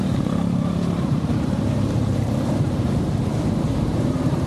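Wind buffeting the microphone of a bicycle-mounted action camera as it rides through rain, a steady low rumble over the hiss of rain and wet road. A faint steady hum sounds for about a second shortly after the start.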